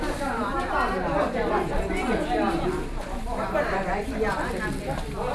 National Yang-Ming University Hospital, Yilan City - In the hospital lobby
In the hospital lobby, Old people are waiting to receive medication, Between incoming and outgoing person, Binaural recordings, Zoom H4n+ Soundman OKM II